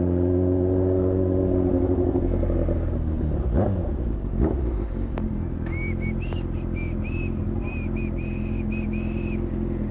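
Motorcycle engine running on the road, its note falling over the first couple of seconds as it slows, then holding steady. A run of short high-pitched tones sounds over it from about halfway through until near the end.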